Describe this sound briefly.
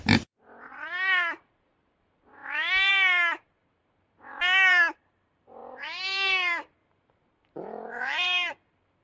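A run of animal calls. First come a few short calls, each held at one steady pitch.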